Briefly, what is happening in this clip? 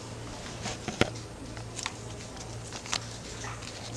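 Handling noise from a camera being carried and moved about: a few sharp knocks.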